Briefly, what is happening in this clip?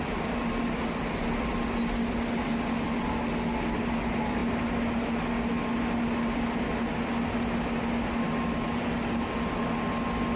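Shinkansen bullet train passing through the station at speed.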